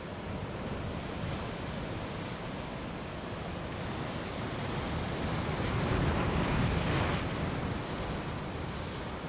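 Ocean surf washing against a rocky shore, a steady noisy wash with a wave swelling louder and breaking about two-thirds of the way through.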